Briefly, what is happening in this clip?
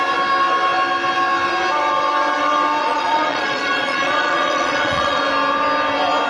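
Several horns sounding together in long, steady, overlapping notes at different pitches, with no break.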